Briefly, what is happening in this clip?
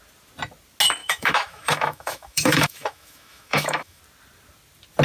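Rusty cast-iron vise parts knocking against a plastic tub in a series of separate clunks, with dripping and splashing of the distilled vinegar they are soaking in.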